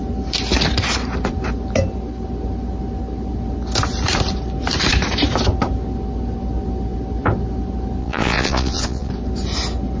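Pages of a small paper instruction booklet being flipped and handled: a string of brief papery rustles and flicks at uneven intervals.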